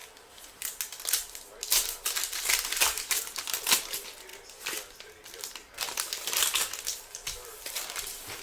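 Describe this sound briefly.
Foil wrapper of a trading-card pack crinkling and tearing as it is opened and handled, in irregular bursts of crackle.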